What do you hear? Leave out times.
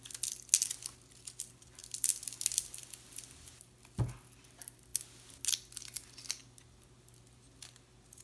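Garlic cloves being peeled by hand: the dry, papery skins crackle and tear in short, scattered bursts.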